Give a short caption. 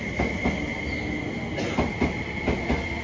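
Tobu SPACIA X (N100 series) electric limited express pulling out and gathering speed past the platform.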